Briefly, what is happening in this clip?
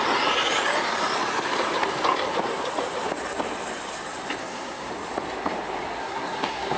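NGG16 Garratt steam locomotive No. 87 and its narrow-gauge coaches running into a station and passing close by.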